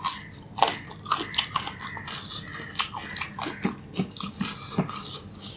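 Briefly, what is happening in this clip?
A person biting and chewing raw carrot pieces: a quick, irregular run of crisp crunches.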